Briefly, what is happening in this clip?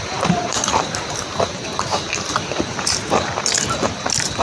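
A person chewing a mouthful of rice and curry eaten by hand.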